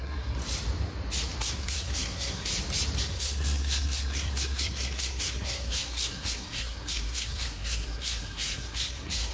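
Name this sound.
spray bottle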